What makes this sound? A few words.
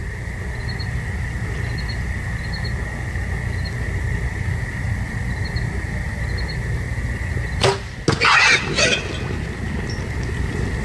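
gunshot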